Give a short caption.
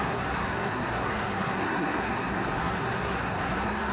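Heavy machinery engine running steadily at a constant pitch, a continuous drone with a few steady tones over a noisy hum.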